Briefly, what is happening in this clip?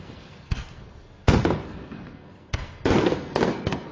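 Aerial firework shells bursting. A few separate bangs come first.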